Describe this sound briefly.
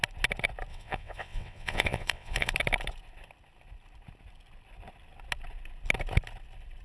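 Mountain bike rolling downhill over a loose rocky gravel trail: tyres running over gravel and stones, with frequent sharp clicks and knocks as the bike rattles over rocks, over a low rumble.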